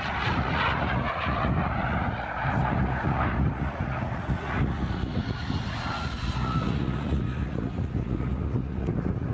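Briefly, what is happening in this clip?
Turbine engine of a radio-controlled Jet Legend F-16 model jet in flight.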